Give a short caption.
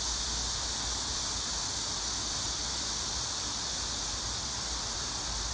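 Steady outdoor ambience: a low, uneven rumble under an even hiss.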